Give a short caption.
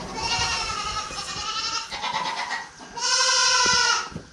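Goats bleating: several drawn-out, wavering bleats.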